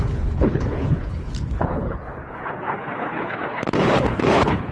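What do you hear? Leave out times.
30 mm cannon rounds from an A-10's GAU-8 Avenger exploding on the ground among target vehicles: a long rolling crackle of impacts.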